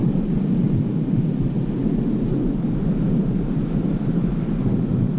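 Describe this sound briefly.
Wind buffeting the microphone of a motorcyclist riding at road speed in gusty wind: a steady, low rushing rumble without pauses.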